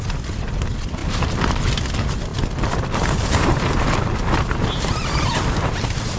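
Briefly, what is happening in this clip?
Strong wind buffeting a tent, the flysheet flapping and snapping with many quick patters and cracks over a gusty rumble of wind on the microphone.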